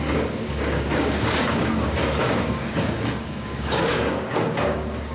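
Demolition excavator with a grapple claw working a brick rubble pile: its diesel engine runs steadily underneath while bricks and timber crash and clatter in several sharp knocks, the loudest about three and a half seconds in.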